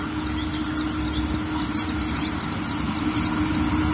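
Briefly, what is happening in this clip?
Birds chirping in quick runs of high, downward-sliding notes over a faint, steady low rumble and hum that slowly grows louder: a train approaching in the distance.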